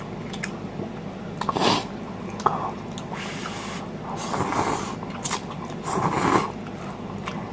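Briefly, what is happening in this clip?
A person slurping instant cup noodles off a fork and chewing, in several short slurps between quieter chewing.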